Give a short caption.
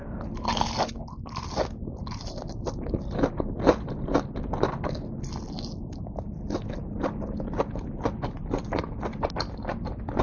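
Bites and chewing of a crispy breaded cheese tonkatsu (fried pork cutlet).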